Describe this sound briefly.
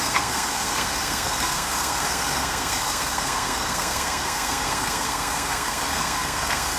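Steam traction engines working slowly under a heavy haul: a steady hiss of steam.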